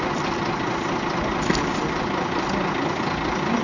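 An engine idling steadily, with a short click a little under two seconds in.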